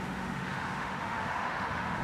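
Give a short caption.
Bell Boeing V-22 Osprey tiltrotor flying overhead.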